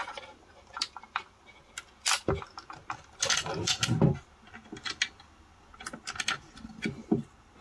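Light clicks, taps and scrapes of a threaded metal SMA antenna connector and its cable being handled and pushed through the hole in a mini PC's metal chassis. The clicks are scattered and irregular, with a louder cluster a little past halfway.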